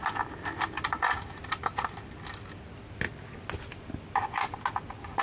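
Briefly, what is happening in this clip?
Small sharp clicks and taps of a screwdriver working screws out of a handheld tester's plastic case, coming in scattered clusters with short quiet gaps between.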